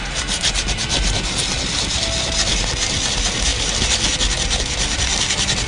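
Coarse-grit sandpaper rubbed by hand in quick, steady strokes over the crown of an aluminum motorcycle piston, scrubbing deposits off the top to clean it.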